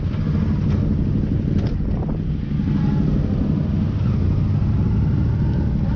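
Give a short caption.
Motorcycles riding in a group at road speed, heard from the saddle: a steady engine and road rumble, with engine notes rising and falling several times as the bikes speed up and ease off.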